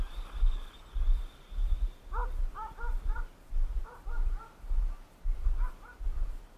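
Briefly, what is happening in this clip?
Dogs barking and yipping as they chase a radio-controlled car.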